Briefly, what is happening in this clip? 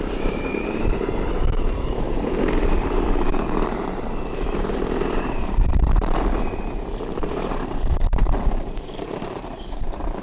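Electric skateboard riding over pavement: a gusty, rumbling roll of wheels and wind buffeting the microphone, swelling and easing in waves.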